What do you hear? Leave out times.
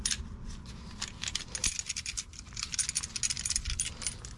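Steel drum-brake return spring and brake spring pliers clinking and jingling as the spring is stretched and hooked into the brake shoe.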